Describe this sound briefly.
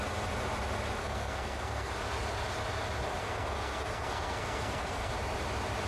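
Claas Lexion 8700 combine harvester running steadily while cutting and threshing rice: a constant machine noise with a deep rumble and a steady hum.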